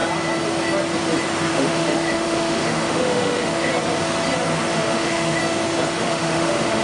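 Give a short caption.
CNC milling machine spindle running at a steady high speed while its small end mill cuts a workpiece, a constant high-pitched whine over a steady hiss.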